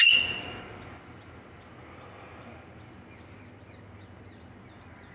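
Alexandrine parakeet giving one short, loud screech about a quarter of a second in.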